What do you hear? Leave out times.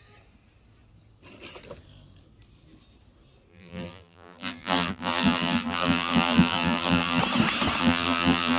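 Drill-driven paddle mixer stirring mortar in a 5-gallon plastic bucket.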